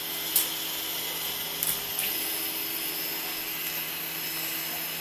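Gmax 1.5XT+ dual-extruder 3D printer running: a steady low hum of its motors and fans, whose pitch shifts about two seconds in, with a few short clicks.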